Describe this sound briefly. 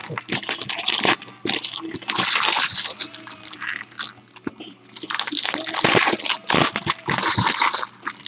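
Foil wrappers of baseball card packs crinkling and tearing as the packs are ripped open and handled, in irregular bursts with short pauses between them.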